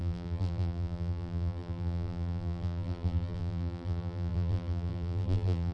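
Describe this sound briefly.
Isumi 200-series diesel railbus's engine idling while the car stands still.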